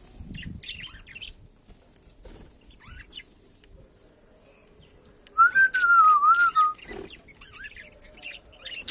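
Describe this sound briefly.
A person's warbling, trilling whistle, sounded in five short bird-like bursts, with budgerigars chirping and chattering throughout.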